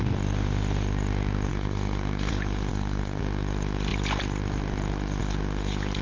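An engine running steadily at an even speed, with a couple of brief rustles or clicks a few seconds in.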